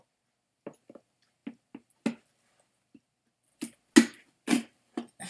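Scattered short crinkles and knocks of a sealed package being handled and picked at as someone tries to open it, with two louder ones about four and a half seconds in.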